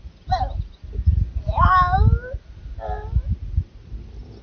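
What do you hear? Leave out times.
Three short high-pitched calls.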